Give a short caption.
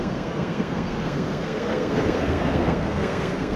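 Sea surf washing and breaking over shoreline rocks, with wind buffeting the microphone.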